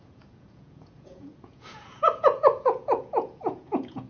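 A person laughing in a quick run of about ten high-pitched pulses, each dipping in pitch and the run fading out, starting about two seconds in.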